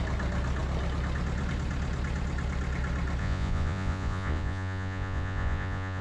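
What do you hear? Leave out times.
Allis-Chalmers 5020 compact tractor's engine running steadily while it carries a round bale on the front-loader bale spear.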